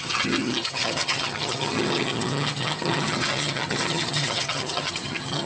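A stream of water from a hose pours and splashes steadily into a washing-machine tub, onto the bare pulsator shaft and drain, flushing out caked-on sludge.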